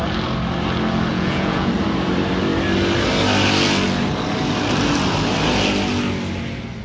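A pack of dirt-track stock cars racing past on the oval, several engines running together. The sound swells to a peak about three and a half seconds in as the field goes by, then fades near the end.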